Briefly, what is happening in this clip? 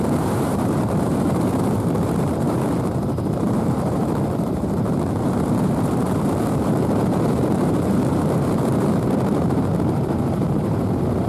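Helicopter cabin noise in flight: a steady rumble of rotor and engine with a few faint steady whining tones.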